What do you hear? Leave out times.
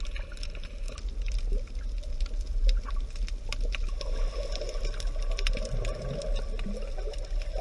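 Underwater sound picked up by a snorkelling camera.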